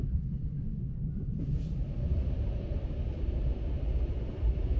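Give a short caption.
Interior running noise of a Mugunghwa passenger train car.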